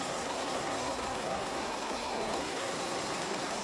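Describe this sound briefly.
Jackhammer running continuously at a demolition site.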